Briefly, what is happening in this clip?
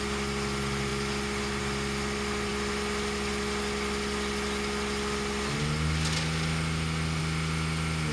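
Engine of a 1999 GMC C7500 bucket truck running steadily.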